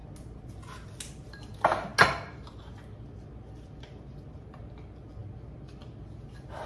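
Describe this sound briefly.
Mugs, jars and canisters being set down and shifted on a wooden tray and granite countertop: scattered clinks and knocks.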